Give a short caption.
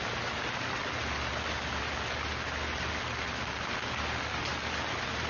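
Steady rain falling, an even hiss throughout.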